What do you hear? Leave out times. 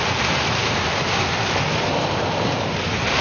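Heavy rain hitting a car's roof and windshield, a loud, steady hiss heard from inside the moving car, mixed with road noise.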